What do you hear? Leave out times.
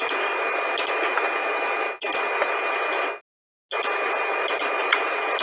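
Computer mouse and keyboard clicking.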